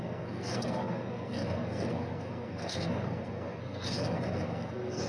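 Glossy photobook pages being flipped by hand, with a few short paper flicks, the sharpest a little past halfway, over the steady hum of an electric fan.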